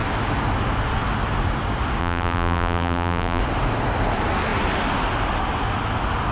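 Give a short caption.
A car driving through city traffic on wet roads: a steady hiss of tyres and rain spray over a low engine rumble.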